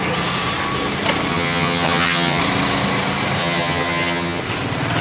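A vehicle engine running steadily with a low, even hum, under scattered voices of people nearby. There is a brief sharp noise about two seconds in.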